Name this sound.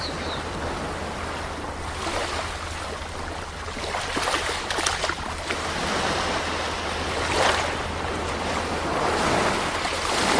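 ocean waves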